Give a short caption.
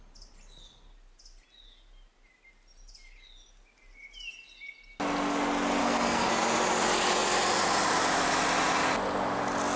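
Pressure washer spraying snow foam through a foam cannon.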